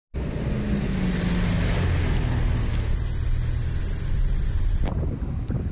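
Toyota Land Cruiser Prado driving past on a street, its engine hum and tyre noise mixed with wind on the microphone, the hum dropping slightly in pitch as it pulls away. About four and a half seconds in it cuts abruptly to the quieter steady road noise inside the moving SUV's cabin.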